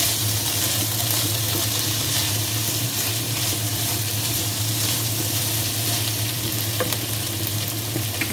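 Chicken strips and julienned vegetables sizzling in a nonstick wok while a slotted spatula stirs and scrapes through them, over a steady low hum. A single sharp knock comes near the end.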